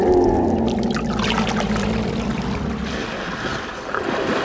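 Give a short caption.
Hippopotamus in a river.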